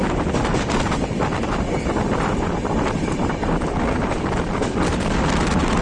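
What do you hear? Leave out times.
Freight train of covered goods wagons rolling past: a steady, loud rumble with wheels clacking over rail joints.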